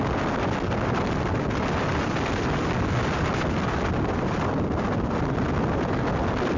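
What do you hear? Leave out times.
Strong, steady wind rushing over the microphone, a continuous loud rumbling hiss.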